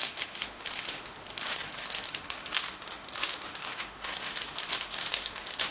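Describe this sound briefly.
Clear plastic bag crinkling as hands open and handle it.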